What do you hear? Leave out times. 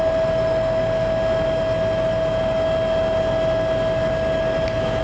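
Helicopter cabin noise in flight: a constant drone from the engine and rotors with a steady high whine running over it.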